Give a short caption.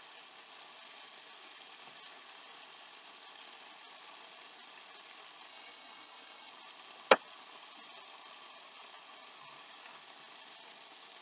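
Catfish fillet frying in oil in a frying pan: a steady sizzle.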